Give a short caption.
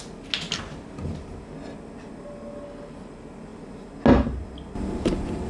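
Handling sounds of a stainless steel pan and cookware: a few small clicks.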